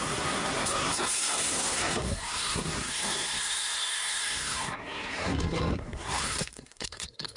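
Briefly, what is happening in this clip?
A 1:10 scale HobbyKing Desert Fox RC car's electric drive motor whines up in pitch as the car speeds over asphalt.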